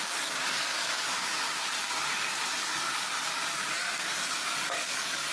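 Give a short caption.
Rice and sugar mixture sizzling as it lands in hot vegetable ghee, the sizzle fading gradually.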